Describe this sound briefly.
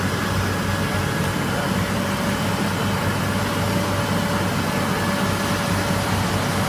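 Heavy-haul truck's engine running with a steady low drone as it slowly moves a super load on a many-axle trailer.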